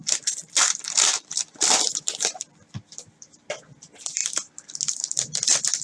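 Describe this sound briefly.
Foil trading-card pack wrappers being torn open and crinkled by hand: irregular crackling and tearing in three bouts, separated by short pauses.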